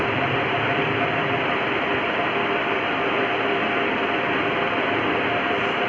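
Steady hiss of room background noise with a faint steady hum, unchanging throughout and with no distinct knocks or strokes.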